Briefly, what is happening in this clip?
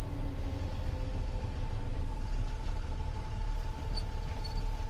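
Diesel engine of a Freightliner rollback tow truck, heard from inside the cab, running at low speed as the truck manoeuvres into a parking space.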